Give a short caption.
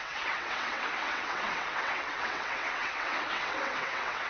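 Audience applauding.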